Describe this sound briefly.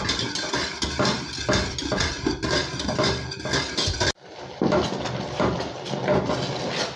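A metal whisk beating milk in an aluminium pot, scraping and clinking quickly against the sides and bottom.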